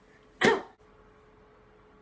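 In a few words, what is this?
voice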